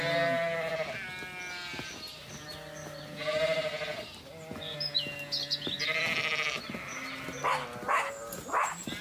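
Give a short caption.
A flock of Zwartbles ewes and lambs bleating over and over, many wavering calls in quick succession, some overlapping, deep ones and higher ones.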